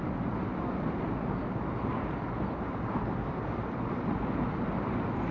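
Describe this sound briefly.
Outdoor town street ambience: a steady wash of traffic noise with wind on the microphone.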